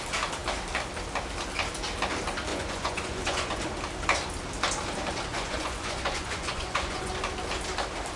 Salina St., Blackland, TX, USA - Rain after Eclipse
Recorded with a pair of DPA4060s and a Marantz PMD661
9 March, 19:30